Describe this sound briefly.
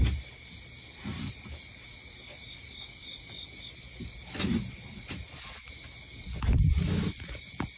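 Steady night chorus of crickets chirring, broken by a few dull low thumps.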